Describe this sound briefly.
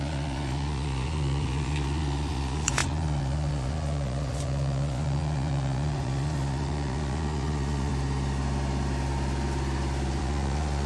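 Heavy diesel engines running steadily at idle, from the Kenworth semi truck and the truck-mounted forklift unloading its trailer.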